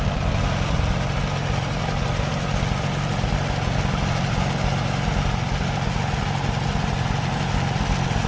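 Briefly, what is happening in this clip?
Allis-Chalmers WD-45 tractor engine running steadily under load as it pulls a tandem disc harrow through plowed ground.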